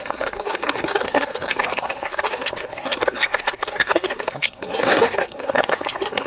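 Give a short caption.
Close-miked eating sounds: a person chewing with rapid, irregular wet clicks and lip-smacks.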